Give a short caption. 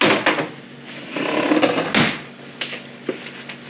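Kitchen items being handled: a few sharp knocks and clicks.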